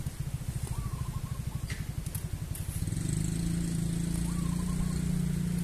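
A small engine running steadily at a distance, its hum growing fuller about two and a half seconds in, with two faint short chirps.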